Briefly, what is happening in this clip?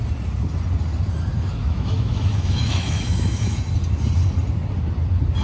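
Double-stack intermodal train cars rolling past, a steady low rumble of wheels on rail.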